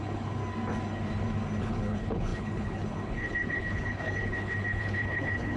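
Interior of a Newag Impuls 2 (31WEba) electric multiple unit standing at a platform: a steady low electrical hum, a sharp clunk about two seconds in, then a fast high-pitched beeping for about three seconds from the door signal as the doors stand open.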